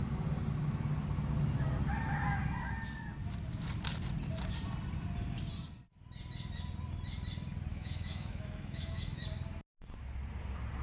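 Rural outdoor ambience: a steady high-pitched insect drone with scattered bird calls, broken by two brief dropouts.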